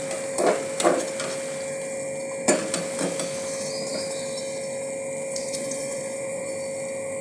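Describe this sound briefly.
Balushahi dough rounds frying in oil in an aluminium pan on a low flame, under a steady hum.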